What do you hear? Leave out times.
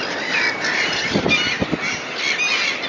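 Many birds calling and chattering at once in a dense chorus, with a few low thumps mixed in.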